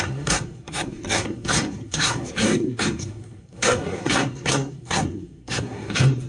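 Quick back-and-forth hand scraping strokes over a hard surface, about three a second, like filing or sanding, with a brief pause about three and a half seconds in.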